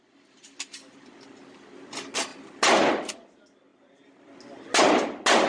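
Gunshots in an indoor shooting range, each ringing on briefly after the crack. There is one about two and a half seconds in, then three more in quick succession near the end, with a few lighter sharp clicks before them.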